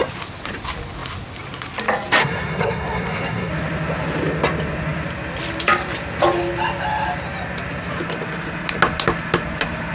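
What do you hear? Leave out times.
A metal plate of eggs clinks several times against a wooden table in sharp, short knocks. Chickens cluck in the background.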